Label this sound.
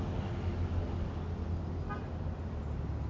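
motorbike traffic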